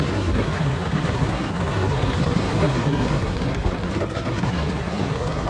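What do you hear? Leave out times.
Snowdog tracked motorized dog running steadily as it pulls two loaded sleds across glare ice, its small engine and rubber track making a continuous mechanical drone.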